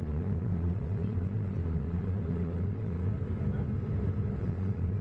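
Steady cabin noise inside a Boeing 787-8 airliner in descent: an even, low roar of airflow and engines, with a faint steady whine above it.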